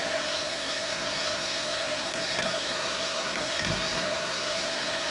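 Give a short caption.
Cooling fan on a Peltier cooler's heatsink running steadily.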